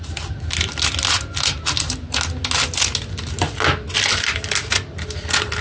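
Foil instant-cappuccino sachet crinkling and crackling as it is handled: a quick irregular run of sharp crackles, loudest about two-thirds of the way through, over a low steady hum.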